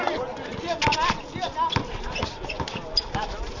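A basketball being dribbled on an outdoor court, a run of sharp bounces, over voices and crowd chatter.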